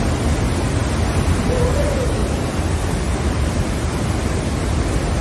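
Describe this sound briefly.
Rushing water of a snowmelt mountain creek tumbling over rocks and a waterfall pouring through a rock gorge: a loud, steady rush of water.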